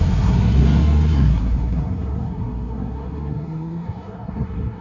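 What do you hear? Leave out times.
Sports cars accelerating away one after another, each engine revving up in a rising pitch.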